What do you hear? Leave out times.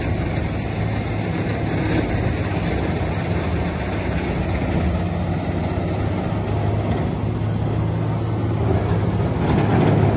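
Peterson 710P horizontal grinder running under load, its Cat diesel engine going steadily while it chews up brush and throws out mulch.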